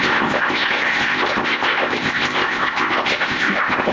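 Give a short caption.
A motor-driven machine running steadily and loudly, a dense rattling din that does not let up.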